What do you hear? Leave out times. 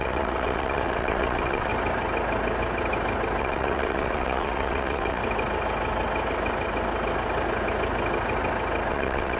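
An engine running steadily with an even mechanical drone and a faint high whine held on one note.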